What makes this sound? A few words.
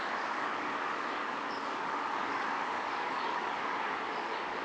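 birds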